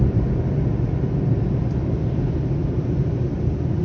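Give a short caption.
Car cabin noise while driving: a steady low rumble of engine and tyres on the road, with a few brief low thumps.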